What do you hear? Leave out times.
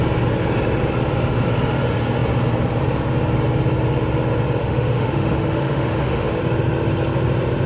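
New Holland 8070 combine harvester running steadily under load as it cuts and threshes rice: a continuous engine and machinery drone with a steady hum.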